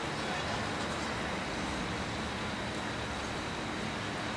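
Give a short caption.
Steady outdoor street ambience: a low, even rumble like traffic, with faint indistinct voices and a thin steady whine in the background.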